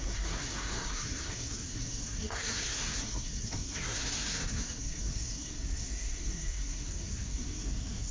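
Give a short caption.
Blowdown from a fire-tube steam boiler: water and steam rushing out of the blowdown line in a steady loud hiss.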